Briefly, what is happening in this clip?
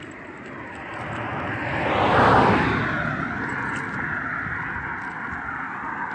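A road vehicle driving past.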